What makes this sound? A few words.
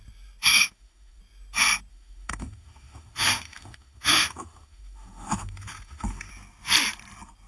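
footsteps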